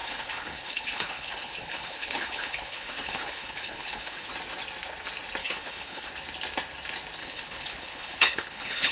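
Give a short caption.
Pork ribs deep-frying in a small stainless-steel saucepan of oil, a steady sizzle, with a few short sharp knocks scattered through it.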